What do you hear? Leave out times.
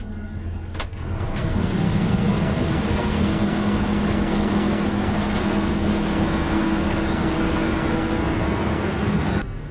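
John Deere combine running.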